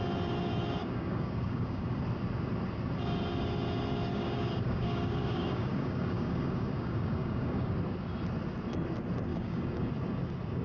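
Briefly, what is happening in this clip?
Steady road and engine noise heard from inside a moving car on a highway.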